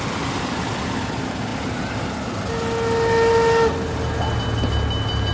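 A vintage vehicle driving, with steady road and wind noise, and a horn sounding loudly for about a second, ending abruptly about three and a half seconds in. Then steam locomotive 80 039 comes on as a low rumble with a steady high tone.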